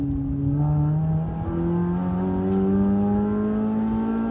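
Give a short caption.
Honda Fit RS's 1.5-litre four-cylinder engine heard from inside the cabin under hard acceleration on track.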